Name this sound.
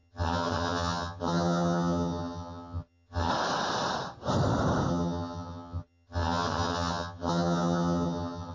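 breathing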